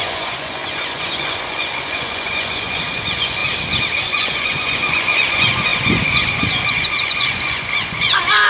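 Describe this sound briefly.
Southern screamer (tarrã) calling.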